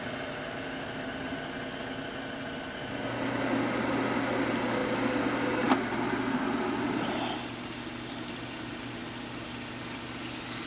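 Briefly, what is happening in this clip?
Electric wet rice grinder running steadily while milling soaked rice and water into rice milk, with the slurry pouring from its spout into a plastic tub.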